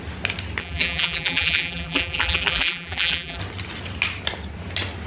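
Poles of a shock-corded, ultralight pack-away camping chair frame clicking and clacking as they are pulled apart and folded together: a run of irregular sharp clicks, several a second.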